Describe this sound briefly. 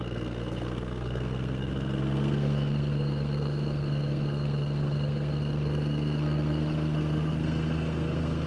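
A motor vehicle engine running steadily at idle.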